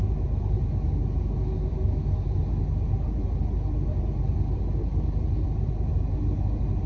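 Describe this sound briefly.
Steady low rumble of an idling vehicle engine mixed with street traffic.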